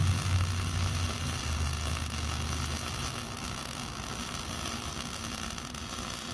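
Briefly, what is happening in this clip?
Wire-feed welder arc crackling steadily while a bead is run around a steel exhaust pipe joint at a braided flex pipe.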